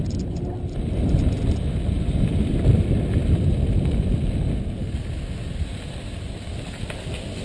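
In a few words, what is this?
wind noise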